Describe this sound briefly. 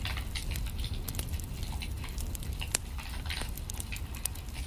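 Wood fire in a fireplace crackling: irregular sharp pops and snaps over a low steady rumble.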